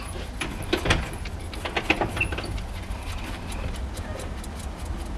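Irregular light metallic clicks and scrapes as the refill plug bolt is fitted back into the gearbox by hand, over a steady low rumble.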